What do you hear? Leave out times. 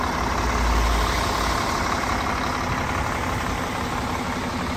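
2002 Volvo A25D articulated dump truck's diesel engine idling steadily.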